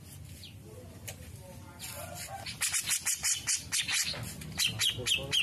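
Cucak jenggot (brown-cheeked bulbul) calling. A few soft notes come first, then from about two and a half seconds in two loud bouts of rapid, sharp notes, roughly six a second, each slurring downward in pitch.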